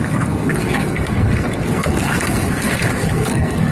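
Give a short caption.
Sea water lapping and sloshing against a small wooden outrigger boat's hull, with wind on the microphone and scattered small knocks.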